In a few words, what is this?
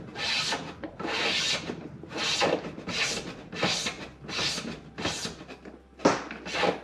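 cable rubbing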